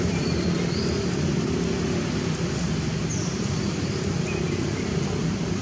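Steady low rumble of outdoor background noise, with a few faint, brief high chirps.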